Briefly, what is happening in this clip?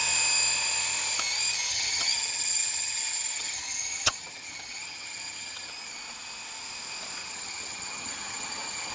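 Syma S033G coaxial RC helicopter's small electric motors and twin rotors whining high-pitched in flight, the pitch wavering up and down.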